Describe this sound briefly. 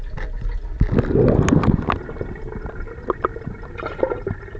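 Water trickling and splashing in a fish tank over a steady hum, with scattered small ticks.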